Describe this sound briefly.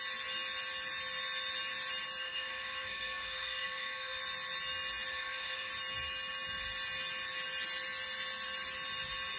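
Electric podiatry nail drill running steadily as its burr grinds down a toenail: a steady whine with a high hiss.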